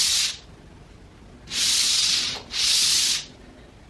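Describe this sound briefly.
Paper plates under bare feet sliding across a hardwood floor.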